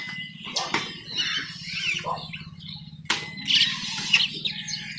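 Birds chirping, over a low steady hum, with a couple of sharp knocks about one second and three seconds in.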